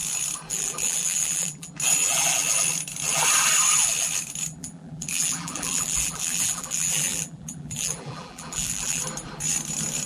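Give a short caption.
Ice-fishing reel clicking and rasping in irregular spurts as line is reeled in and drag is given while a big northern pike fights on the line. A low steady hum runs underneath.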